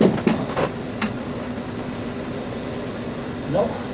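Refrigerator running with a steady low hum, with a few sharp knocks in the first second.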